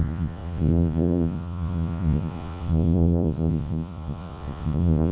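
An approaching 81-71M metro train rumbling unevenly through the tunnel, with gusts of air buffeting the microphone.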